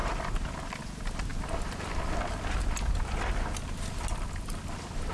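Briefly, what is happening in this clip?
Wind rumbling on the microphone over a small wood fire, with faint scattered crackles and ticks from the burning firewood, which is still damp.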